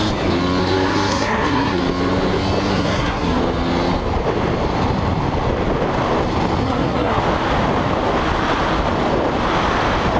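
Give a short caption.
KTM dirt bike engine accelerating.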